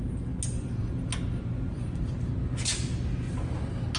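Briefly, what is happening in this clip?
Small metal parts clicking and tapping as DRO scale support links are fitted onto their support pins on a milling machine's T-slot track: a handful of light clicks.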